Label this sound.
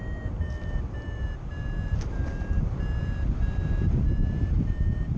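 variometer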